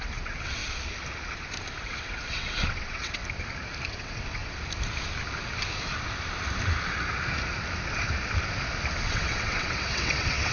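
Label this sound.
river rapids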